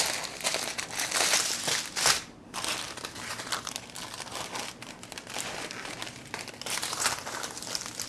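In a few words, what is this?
plastic packaging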